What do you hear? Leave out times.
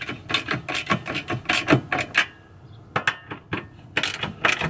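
Ratchet wrench clicking in quick, irregular runs with short pauses as nuts are run down onto the mounting bolts of a steel fridge slide bracket.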